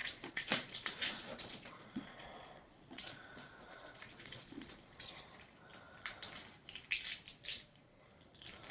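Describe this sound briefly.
Homemade slime being kneaded and squeezed between the hands, giving irregular wet clicks and crackly pops in bursts with short lulls. Baby lotion has just been worked in to stop the slime tearing.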